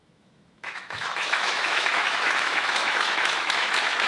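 Audience applause breaking out about a second in, a sudden burst that quickly builds to steady, loud clapping from a large crowd.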